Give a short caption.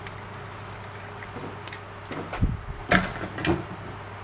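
Blue swimming crabs handled in a stainless steel sink: a few scattered clicks and knocks of shell against shell and against the steel.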